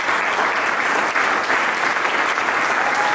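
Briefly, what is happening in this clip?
Audience applauding, a steady, unbroken clapping throughout.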